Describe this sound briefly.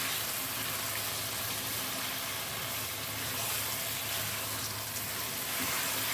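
Chicken pieces frying in a spiced tomato base in a granite-coated pan, sizzling steadily as a spatula stirs them.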